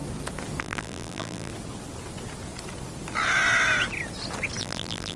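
A crow cawing twice, long harsh calls about three and a half seconds in and again at the very end, with small birds chirping faintly between them.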